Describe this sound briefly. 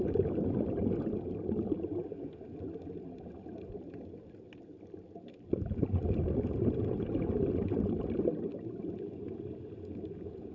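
Exhaled air bubbling out of a diving regulator, heard underwater.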